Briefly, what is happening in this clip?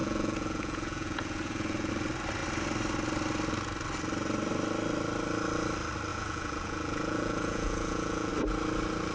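A 2005 Honda 400EX quad's single-cylinder four-stroke engine running under way, its revs rising and falling, with a few sharp knocks.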